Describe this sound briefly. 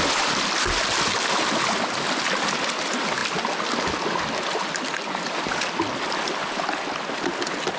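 Kayak paddled on a creek: a steady rush of moving water around the boat, with scattered small splashes from the paddle.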